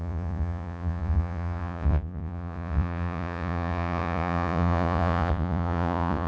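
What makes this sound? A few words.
fireworks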